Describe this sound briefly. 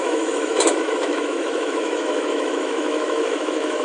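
JCB 3DX backhoe loader's diesel engine running steadily while working its hydraulic backhoe arm, with the engine note wavering under load and a few sharp knocks from the bucket.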